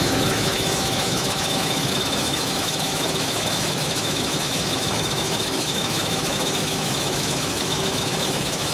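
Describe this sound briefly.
Nakamura-Tome SC-300II CNC lathe running with a steady machine hum.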